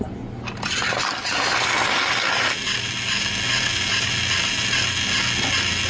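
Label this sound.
small motor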